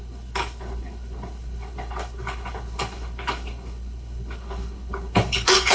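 Small metal clicks and knocks of a PRC-77 radio's battery-box latches being worked open and the steel case being handled, with a few louder knocks about five and a half seconds in.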